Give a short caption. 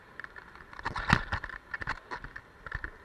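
Skis scraping and chattering over hard-packed groomed snow on a downhill run, with a steady hiss and many small knocks from the body-worn camera.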